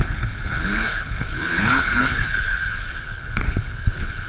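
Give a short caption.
Enduro dirt bike engine revving up and falling back as the rider blips the throttle on a rocky climb.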